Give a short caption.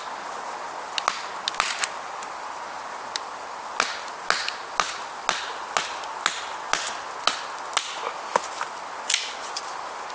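Wooden baton striking the spine of a knife to split a stick of deadwood.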